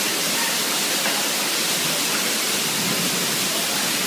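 Heavy rain falling steadily on flooded ground, an even, unbroken rush of noise.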